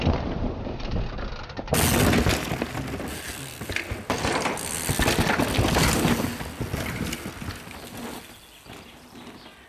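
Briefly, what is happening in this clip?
Downhill mountain bike ridden hard over a dry, rooty, rocky dirt trail: tyres skidding and crunching through dirt and stones, with sharp rattling knocks from the bike over the roots and rocks. It comes in a series of loud surges.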